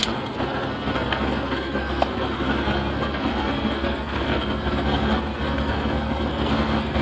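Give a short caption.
Steady road and engine noise inside a truck's cab cruising on a highway at about 35 mph: tyre hiss over a constant low engine hum.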